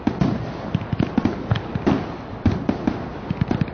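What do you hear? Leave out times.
Aerial fireworks shells bursting.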